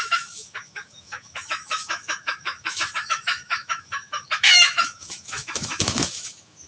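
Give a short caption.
Red junglefowl crowing.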